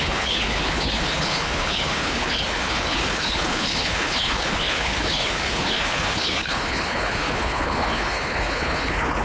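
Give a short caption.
Steady rain falling on garden shrubs and trees, an even hiss. Over it come repeated short high chirps, and a high, steady buzz that starts and stops several times.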